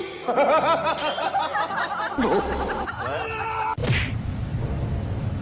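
Snickering, giggling laughter in quick, wobbling high-pitched bursts for about four seconds. It cuts off abruptly with a sharp click, and a steady low hum with faint steady tones follows.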